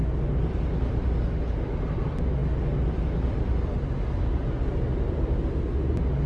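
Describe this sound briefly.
Sea Ray Sundancer 370 motor yacht running underway: a steady engine drone under a rushing noise.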